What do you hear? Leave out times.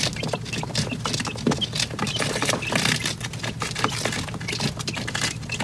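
Quail chicks pecking at feed crumbles and at the plastic feeder and water trays: rapid, irregular light taps and clicks, over a low steady hum.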